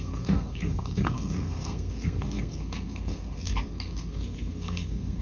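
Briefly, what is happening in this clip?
A cat eating wet paté cat food from a bowl: faint, irregular chewing and lapping clicks, with a few sharper ticks scattered through.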